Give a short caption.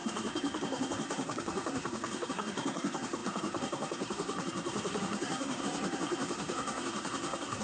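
Bell UH-1 Huey helicopter in flight, heard from inside the cabin: the main rotor's fast, even thudding beat over the engine's steady noise, with a faint high whine coming and going.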